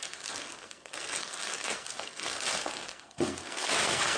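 Thin clear plastic bag crinkling and rustling as it is pulled off a backpack, with a louder burst of crinkling about three and a half seconds in.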